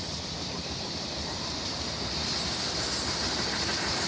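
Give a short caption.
Freight train cars rolling past at speed.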